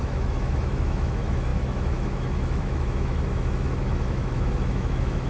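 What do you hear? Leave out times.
Hino AK3HR Ranger bus's diesel engine running steadily under way.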